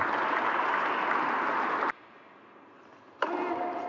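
Audience applauding, cutting off abruptly about two seconds in. After a short lull, one sharp knock of a tennis ball near the end.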